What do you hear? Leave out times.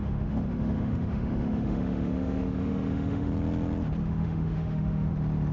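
Motorcycle engine accelerating through the gears: the pitch climbs.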